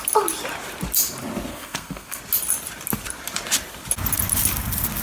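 A dog's harness and leash jingling and clicking as they are put on and clipped, with one sharp click a little over a second in. About four seconds in, a low steady rumble takes over.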